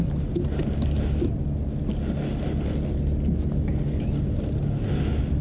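Steady low hum of a boat motor running. There are a few light clicks in the first second and a half.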